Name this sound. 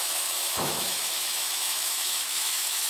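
power tool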